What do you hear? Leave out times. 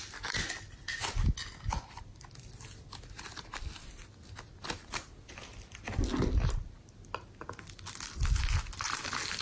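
Hands kneading and stretching glossy slime with clay and foam slime mixed in, giving sticky crackles, pops and crunches in irregular bursts.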